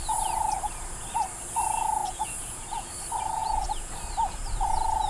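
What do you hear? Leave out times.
Bushveld ambience of birds and insects.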